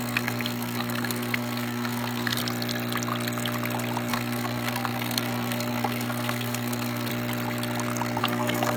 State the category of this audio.
Sound effects > Other mechanisms, engines, machines